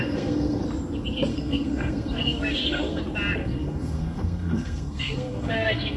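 Small birds singing in short, repeated warbling phrases over a low steady hum, with indistinct voices faint in the background.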